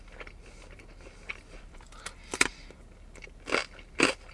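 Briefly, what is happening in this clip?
Close-up chewing of a fried corn dog, with scattered sharp crunchy clicks and mouth sounds.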